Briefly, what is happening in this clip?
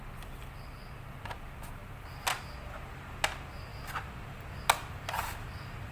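Xiangqi pieces being set down and slid against each other on the board, making sharp clicks at irregular intervals, about a dozen in all.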